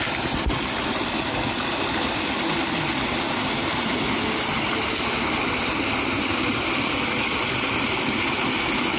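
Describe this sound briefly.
Small waterfall splashing steadily into a pool as water pours over an earth bank.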